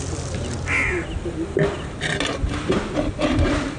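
Cut potato sticks being tipped from a tray into a steel pot: a sharp knock a little before the middle, then soft rustling and a smaller knock. A bird calls once about a second in.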